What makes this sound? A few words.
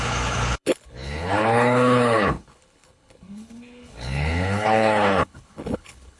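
cow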